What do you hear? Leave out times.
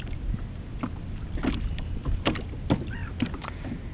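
Wind on the microphone and water lapping at a kayak, with scattered knocks and clicks and a few short high squeaks.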